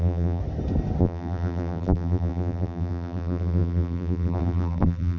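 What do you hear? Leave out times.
Wind rumbling on the microphone aboard a small boat at sea.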